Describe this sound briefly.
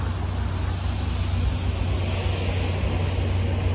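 Diesel locomotive of an approaching train running in the distance, a steady low rumble that grows slightly louder.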